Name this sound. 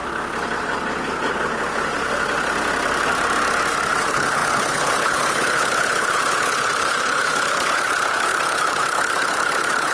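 diesel engine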